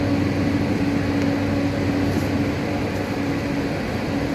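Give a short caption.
Electric multiple unit pulling away along the station tracks: a steady hum of running gear and motors with a faint high whine, slowly getting quieter as it draws off.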